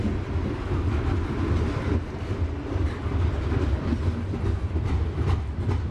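Coal hopper cars of a Norfolk Southern freight train rolling past close by: a steady, loud rumble with the wheels clacking over rail joints, the clicks more frequent near the end.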